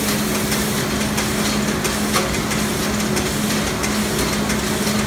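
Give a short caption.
Plastic T-shirt carrier-bag making machines running together, a steady mechanical din with a constant hum and a fine, rapid clatter of small ticks.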